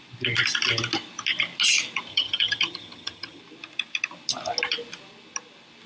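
Typing on a computer keyboard: quick, irregular key clicks, dense for the first three seconds, then scattered and thinning out toward the end.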